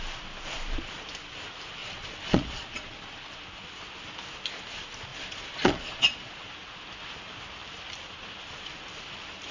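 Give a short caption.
Chinese cleaver slicing through boiled pork belly.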